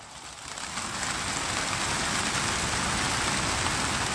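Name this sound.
pigeon wings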